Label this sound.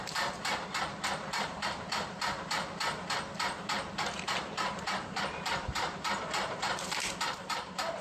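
machine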